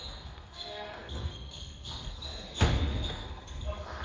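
Table tennis play in a large hall: the plastic ball knocking off the table and paddles as a new point begins, with a louder knock a little before the end. Voices talk in the background.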